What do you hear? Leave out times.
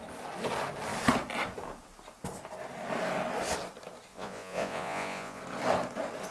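Rubber wellington boots trampling and crushing other rubber boots on a tiled floor: irregular rubbing and scraping of rubber on rubber.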